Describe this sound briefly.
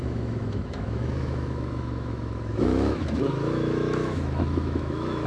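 Engine of a Yamaha Super Ténéré 1200, a parallel twin, running steadily under way.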